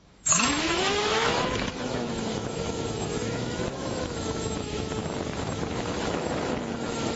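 Diatone FPV250 quadcopter's motors spinning up from silence about half a second in, their whine rising quickly in pitch, then running steadily as it flies low, the pitch wavering slightly.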